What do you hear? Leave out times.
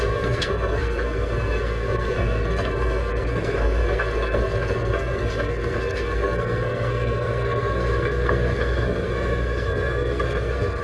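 Deutz-Fahr 5100G tractor engine running steadily, heard from inside the cab, while pulling a forage trailer.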